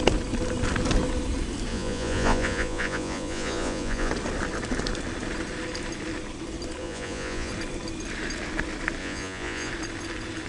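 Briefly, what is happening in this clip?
Mountain bike rolling along a dirt trail: tyre noise and rattling from the bike over bumps, with a few sharp knocks.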